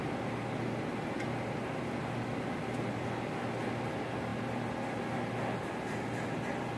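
Loud steady drone of running ventilation machinery, with a constant low hum underneath.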